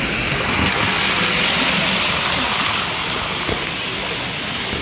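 HO scale model freight train rolling along the track, its wheels on the rails making a steady hiss that grows louder about a second in and eases off after three seconds.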